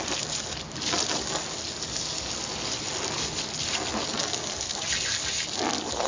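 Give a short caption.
Garden hose spraying water onto a floor mat, a steady hiss of water rinsing off the soap after scrubbing.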